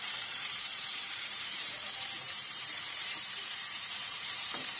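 Dried fish and onions frying in hot oil in a pan, a steady high-pitched sizzle.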